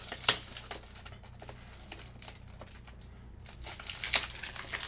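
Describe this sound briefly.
Plastic packaging crinkling and rustling in the hands as a pack of toploaders (rigid plastic card holders) is opened, with scattered sharp clicks and snaps of the plastic.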